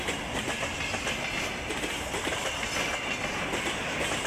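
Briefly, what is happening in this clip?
Empty flat and timber wagons of a freight train rolling past close by. Their wheels clack over the rail joints in a loud, steady rattle.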